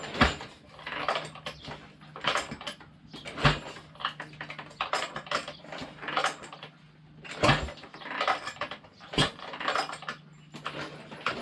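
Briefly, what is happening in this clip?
Harley-Davidson Ironhead Sportster V-twin being kick-started over and over without catching.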